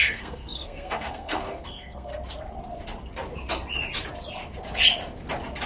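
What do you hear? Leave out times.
California quail calling: about eight sharp, high calls that fall in pitch.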